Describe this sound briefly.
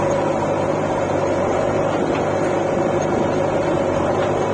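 Diesel engines of a JCB 3DX backhoe loader and a John Deere 5045D tractor idling steadily, with an even hum and no revving.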